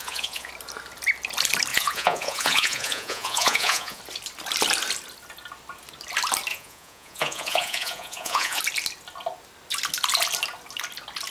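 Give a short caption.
A duckling splashing and bathing in water in a stainless-steel kitchen sink, in irregular bursts of splashes and drips with short quieter gaps between them.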